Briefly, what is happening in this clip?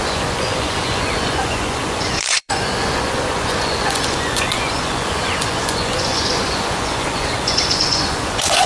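A few sharp camera clicks.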